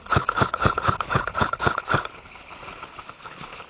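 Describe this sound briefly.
Wind and movement rumble on the camera microphone.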